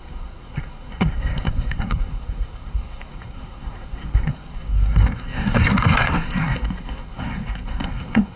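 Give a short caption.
Wind rumbling on the microphone, with scattered rustles and clicks of dry twigs and grass.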